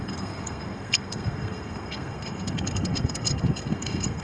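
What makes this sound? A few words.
wrench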